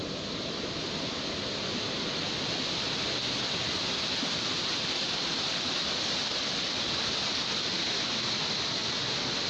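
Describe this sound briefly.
River rapids rushing steadily over rocks, heard close to the water from a kayak.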